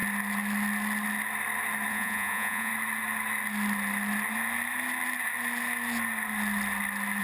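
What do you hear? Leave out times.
Mini jet boat's engine running steadily under way.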